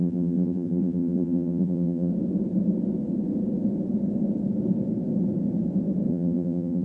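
A steady low droning hum with a faint held tone above it, unchanging throughout and without any sudden sounds.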